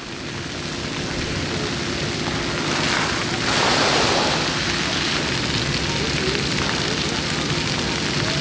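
Splash pad fountain jets spraying and water pattering onto the pad surface, a steady hiss that swells louder for about a second and a half around three and a half seconds in. A steady low hum runs underneath, with faint voices in the background.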